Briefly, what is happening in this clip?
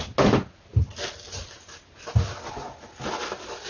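Large cardboard boxes being shifted and pulled about in a pickup truck bed: several knocks and thumps.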